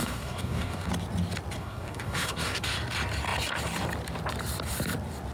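A paper page of a picture book being turned by hand: faint rustling and sliding of paper with a few soft scrapes, loudest about three and a half seconds in.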